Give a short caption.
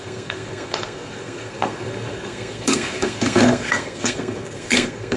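A steel spoon stirring diced cucumber and tomato curry in a kadai on a gas stove, over a faint steady simmer. A few isolated clicks come early.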